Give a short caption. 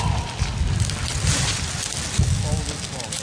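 Green onions sizzling in a hot carbon steel wok, cooked in it to help season the new wok.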